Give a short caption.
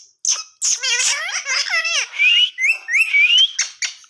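Indian ringneck parakeet chattering: a quick run of chirps, rising whistles and clicks.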